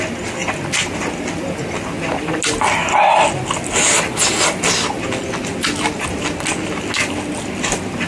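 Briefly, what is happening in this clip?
Close-miked chewing of spicy instant noodle soup: a quiet stream of sharp, wet mouth clicks and smacks.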